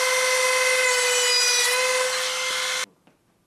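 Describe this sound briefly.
A few light hammer taps and a sharp knock.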